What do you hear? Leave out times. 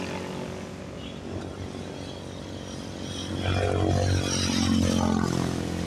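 Two motor vehicles passing along the concrete road.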